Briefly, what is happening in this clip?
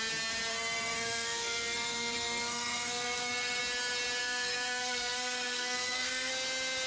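Supercharged 50cc two-stroke engine, fed by a belt-driven Rotrex supercharger, running at high revs on a dyno, around 13,000 to 15,500 rpm. It holds a steady high-revving drone that rises slowly in pitch.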